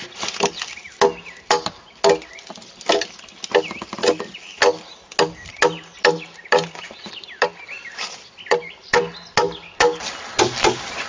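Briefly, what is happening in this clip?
Woodworking hand tool striking a round log being hewn and debarked.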